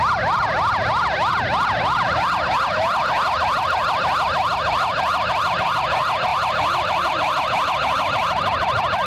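Several motorcycle sirens in rapid yelp mode, each pitch sweeping up and down several times a second and overlapping one another, over a low rumble.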